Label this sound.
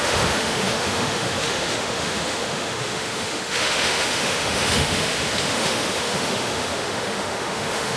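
ocean waves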